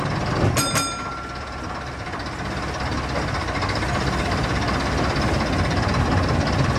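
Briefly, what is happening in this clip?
AEC-engined RT double-decker bus running through town traffic, its engine rumbling steadily.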